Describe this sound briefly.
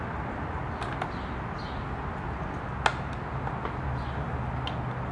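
Scattered small metal clicks and taps from hands fitting a gear into the lower mechanism of a Singer Stylist 522 sewing machine.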